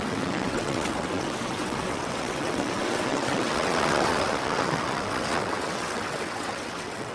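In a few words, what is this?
wind and water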